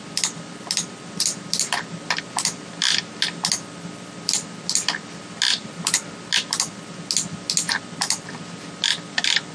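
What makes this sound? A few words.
computer mouse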